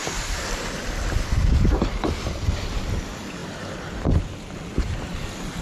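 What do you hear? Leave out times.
Garden hose water spraying and splashing onto a van's metal roof, to flood it and test for a leak.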